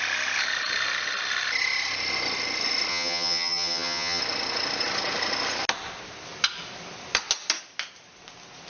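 A power tool cutting steel square tubing runs steadily for about six seconds, its tone shifting about one and a half seconds in. It then stops, and several sharp metal knocks follow.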